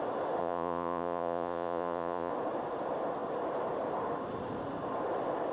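Steady rushing noise of an FPV model airplane in flight, heard aboard the aircraft: mostly airflow, with the electric motor at very low throttle.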